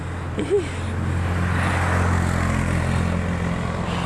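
Motorcycle engine of a motor tricycle droning as it overtakes, growing louder to about two seconds in and then fading as it pulls away ahead.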